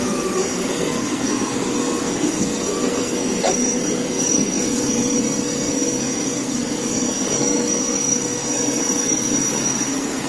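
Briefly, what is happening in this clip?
Hoover Power Scrub carpet cleaner running steadily, with a steady motor whine.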